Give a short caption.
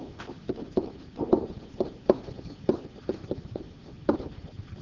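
Pen tapping and knocking against an interactive whiteboard during handwriting.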